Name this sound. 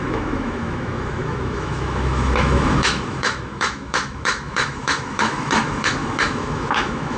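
hammer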